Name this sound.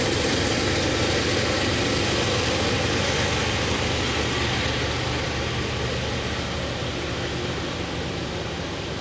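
diesel locomotive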